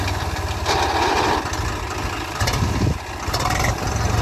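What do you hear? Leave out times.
Swaraj 735 XT tractor's three-cylinder diesel engine running hard under load as it tries to drag a loaded sand trolley out of soft sand.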